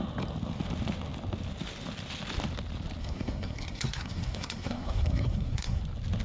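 Freshly lit kindling fire of dry twigs and bark catching and crackling, with about five sharp pops and snaps in the second half.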